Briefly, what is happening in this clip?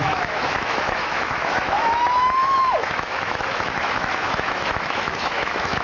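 Audience applauding steadily.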